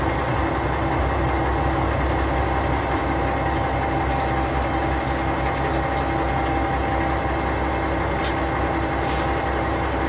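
JR Shikoku 2000 series diesel railcar's Komatsu SA6D125H engine idling while the car stands still, heard from inside the car: a steady low rumble with a steady whine above it.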